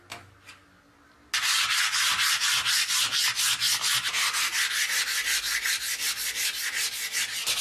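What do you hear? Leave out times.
Sandpaper rubbed by hand over wet body filler on a steel lawn mower deck.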